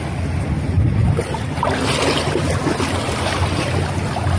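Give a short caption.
Flash-flood water rushing through a wadi after heavy rain: a steady rushing wash, with low rumble of wind on the microphone.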